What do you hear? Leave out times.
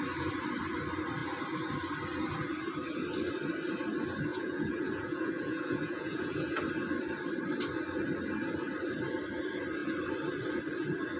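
Coconut milk cooking down into latik, the curds frying in their own coconut oil: a steady bubbling sizzle.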